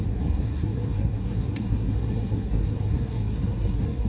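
Van engine idling, a steady low rumble heard from inside the cab, with a faint click about two seconds in.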